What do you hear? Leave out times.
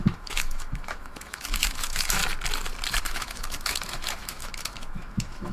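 Foil trading-card packs (2012-13 Upper Deck SP Authentic Basketball) being torn open by hand, the wrappers crinkling and ripping in repeated bursts with brief pauses between packs.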